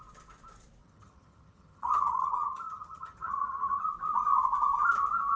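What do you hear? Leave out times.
Zebra dove (perkutut) cooing: several bouts of rapid, staccato cooing notes separated by pauses.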